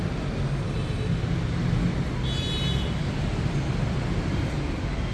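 Steady low rumble of street traffic, heard from an open-sided elevated rail station. A brief high beep sounds about halfway through.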